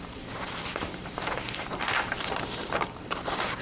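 A scatter of light knocks and clicks, irregularly spaced, the sharpest about two seconds in, over a steady low electrical hum.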